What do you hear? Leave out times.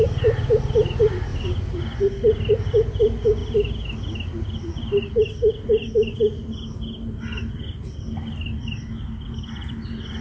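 Insects chirping steadily.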